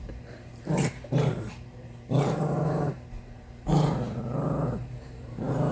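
Chihuahua growling angrily in about five separate bouts, worked up and agitated.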